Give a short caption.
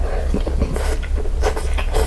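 Close-up chewing of a home-made meat cutlet and fried potato, with scattered sharp clicks of a fork against the plate.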